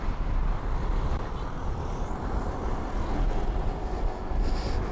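WMoto RT1 scooter ridden in traffic: steady wind buffeting on the microphone over the scooter's engine and road noise.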